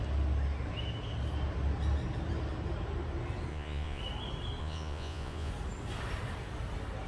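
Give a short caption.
City street noise: a steady traffic rumble.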